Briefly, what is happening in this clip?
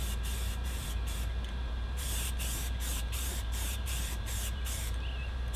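Aerosol rattle can of semi-gloss black paint spraying with a steady hiss, pass after pass, with brief breaks between strokes.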